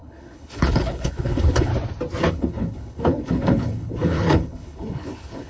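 Young racing pigeons in a loft: a pigeon beats its wings in several sharp flurries between about one and four and a half seconds in, among low pigeon sounds, before things settle.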